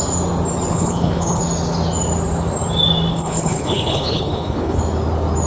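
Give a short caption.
Assorted wild birds chirping.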